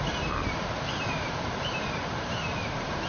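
A bird repeating a short slurred call about once every three-quarters of a second, over a steady outdoor background hiss.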